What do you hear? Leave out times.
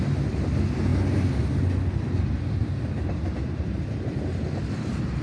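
Double-stack intermodal freight train passing at close range.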